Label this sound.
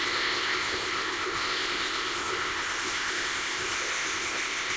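running water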